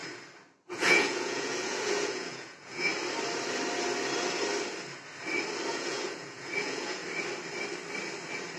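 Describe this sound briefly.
Electric mixer grinder grinding a wet spice paste.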